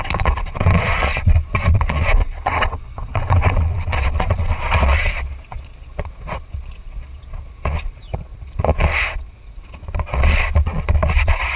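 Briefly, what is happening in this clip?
Water splashing in irregular bursts as a hooked sailfish thrashes at the surface against the boat's side, over a constant low rumble.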